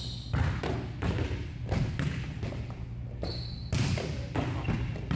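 Volleyballs being hit and bouncing on a gym court: a series of sharp smacks and thuds, the loudest about half a second in and again near four seconds, over a steady low hum.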